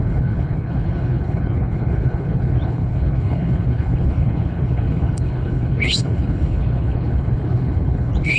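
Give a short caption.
Saffron finch giving short, sharp upward-sweeping chirps, four in all.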